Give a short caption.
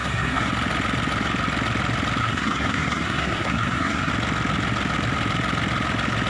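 Tractor diesel engine running steadily under load while it pulls a rotavator through orchard soil, with a steady high whine over the engine.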